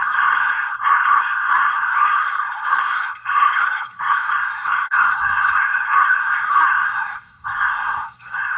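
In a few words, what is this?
crow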